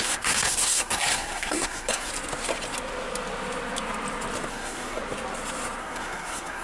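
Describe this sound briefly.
Rustling and clicking of a paper takeout bag and food containers being carried and handled.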